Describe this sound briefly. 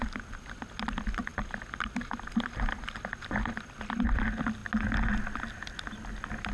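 Muddy runoff water flowing shallowly across a flooded field close to the microphone, gurgling and splashing, with many sharp drips and splashes and a few louder low thumps.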